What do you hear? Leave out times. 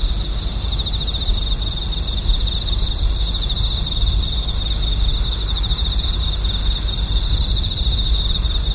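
Night insect chorus of crickets trilling steadily, with repeated pulsing trills over a constant low background rumble.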